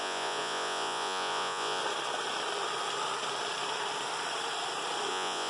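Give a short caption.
iRobot Roomba Discovery 4210 robotic vacuum cleaner running on a laminate floor: a steady whir from its vacuum fan, brush motors and spinning brushes.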